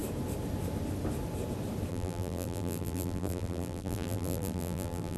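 Quantel Paintbox stylus scratching faintly across its graphics tablet in short painting strokes, over a steady low equipment hum.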